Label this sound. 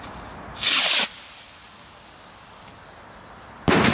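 firework rocket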